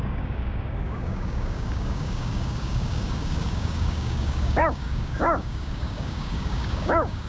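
A dog barking three times: two quick barks about four and a half seconds in, half a second apart, and a third about a second and a half later, over a steady low rumble.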